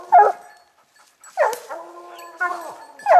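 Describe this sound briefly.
A pack of bear-hunting hounds bawling treed, the bay that tells the hunters their quarry is held up a tree. About nine loud calls come in a ragged string, mostly short barks.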